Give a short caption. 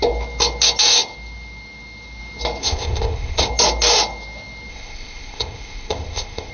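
Leather welding gloves being pulled on and handled, giving a few short clusters of scratchy rustling. A faint steady high whine runs underneath.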